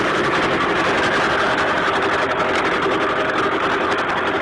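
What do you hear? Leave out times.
Bridgeport vertical milling machine cutting 304 stainless steel with a 1-inch Iscar HM90 indexable cutter: a loud, steady machining drone with several held tones from the spindle and the cutter's teeth in the cut.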